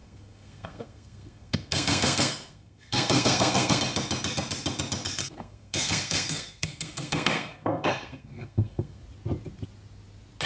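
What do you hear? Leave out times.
Metal gearbox parts of an old electric chainsaw clinking and scraping as they are handled and fitted.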